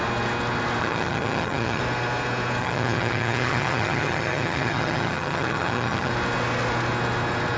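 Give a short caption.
Small two-stroke VéloSolex moped engines buzzing.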